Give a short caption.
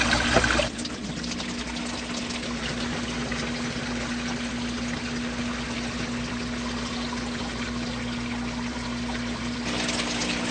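Aquarium siphon hose draining tank water into a plastic trash can: a steady pouring, trickling flow.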